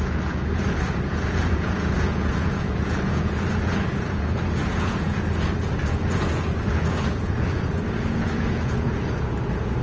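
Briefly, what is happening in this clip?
Orion VII EPA10 diesel transit bus driving, heard from inside the passenger cabin: a steady engine hum with road noise, its pitch rising and falling several times as the bus speeds up and slows.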